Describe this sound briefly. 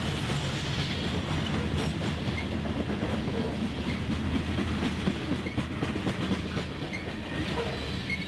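A freight train's covered hopper cars rolling past close by, their wheels clicking and clattering over the rail joints with a steady rumble.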